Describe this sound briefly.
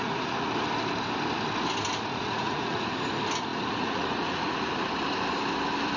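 Combine harvester's engine and threshing machinery running steadily at working speed.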